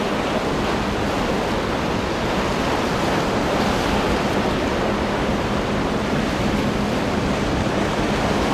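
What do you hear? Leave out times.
Steady rush of waves, spray and wind around a powerboat running at speed through choppy water, with a low drone from its triple Mercury 300 hp outboards underneath.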